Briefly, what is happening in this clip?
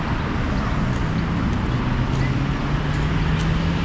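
Street traffic: steady road noise of cars going past.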